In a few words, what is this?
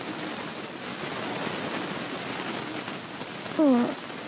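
meow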